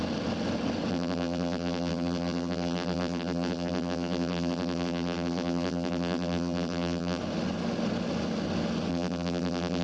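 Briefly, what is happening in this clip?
Heavy diesel engines of a Caterpillar D6R crawler dozer and an excavator running hard together while the dozer is bogged down in deep mud. The engine note is steady.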